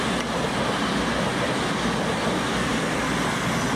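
East Midlands Trains diesel passenger train passing close by at speed: a loud, steady noise of wheels on rail and the train's rush.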